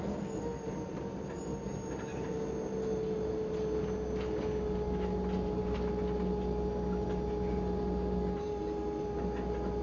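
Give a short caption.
Irisbus Crossway bus idling steadily while stopped, a low engine hum with a steady whine over it.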